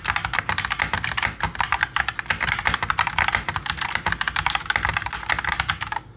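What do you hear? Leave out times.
Fast, continuous typing on an E-Dra EK368W V2 mechanical keyboard fitted with E-Dra custom red (linear) switches and PBT Cherry-profile keycaps, a dense patter of key strokes with a few short pauses.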